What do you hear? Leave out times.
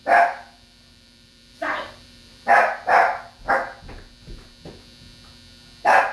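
A dog barking, about six sharp barks at uneven intervals.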